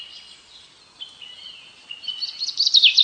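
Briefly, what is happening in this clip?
Birdsong.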